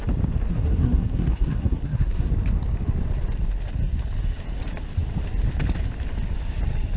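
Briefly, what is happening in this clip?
Wind rumbling on the microphone as a mountain bike rides fast down a dirt trail, mixed with tyre noise on the dirt and short rattles and clicks from the bike over the bumps.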